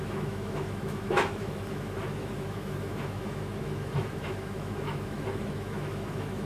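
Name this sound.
room hum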